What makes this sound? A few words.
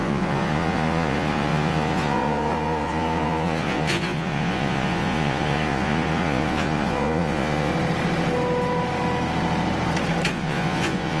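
tractor engine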